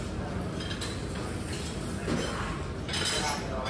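Dishes and metal cutlery clinking in a buffet dining room over steady room noise, with a couple of sharper clinks in the second half.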